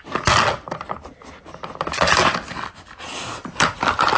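Stacked plastic 'Dog Tornado' treat puzzle being pawed and pushed by a dog: its plastic layers clack, knock and scrape against each other and the floor. There is a sharp knock about half a second in, a longer rattling scrape around two seconds in and a few more clicks near the end.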